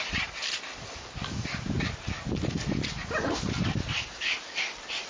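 White Puli puppies whimpering and yipping in short, scattered cries as they play.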